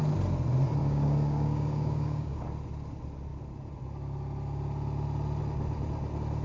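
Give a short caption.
Motorcycle engine running under way, recorded on board the bike.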